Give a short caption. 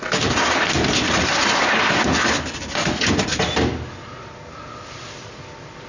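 Reinforced filament tape banding machine running a banding cycle on a stack of metal parts.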